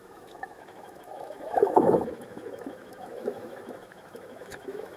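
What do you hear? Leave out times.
Water noise heard underwater.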